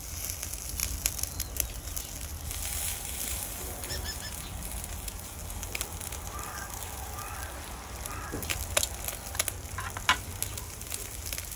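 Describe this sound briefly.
Miso-marinated fish sizzling and crackling on a wire grill over charcoal in a shichirin.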